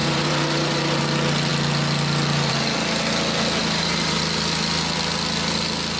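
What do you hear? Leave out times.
Engine of a Hud-Son Oscar 36 bandsaw mill.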